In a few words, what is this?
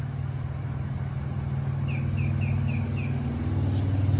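engine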